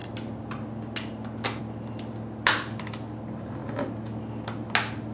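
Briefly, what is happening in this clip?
Irregular plastic clicks and snaps as a tablet's plastic case and back cover are pressed and handled while test-fitting a replacement button.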